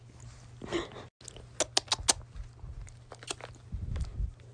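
A dog licking and snuffling right up against the phone, with wet mouth clicks and smacks and fur and clothing brushing the microphone.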